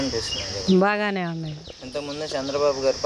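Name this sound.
insects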